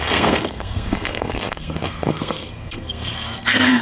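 Footsteps on grass and rustling of a handheld phone being moved, with scattered small clicks and a brief voice sound near the end.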